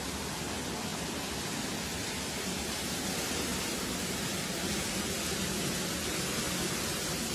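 Heavy rain after a hailstorm, a steady even hiss with no distinct drops or impacts.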